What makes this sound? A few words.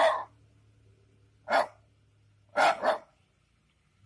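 dog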